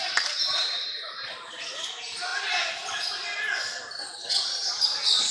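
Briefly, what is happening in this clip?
Basketball game sounds in a large gym: a ball bouncing on the hardwood court amid the voices of players and spectators, echoing in the hall. A few brief shrill high tones cut through.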